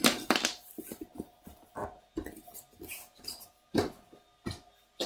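Handfuls of small plastic Lego bricks dropped and tossed onto a wooden floor, clattering in a dozen or so irregular bursts.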